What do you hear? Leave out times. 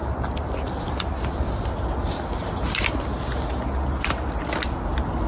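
Dry twigs and forest-floor litter crackling and snapping.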